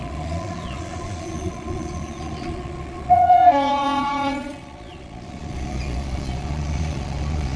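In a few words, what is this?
train horn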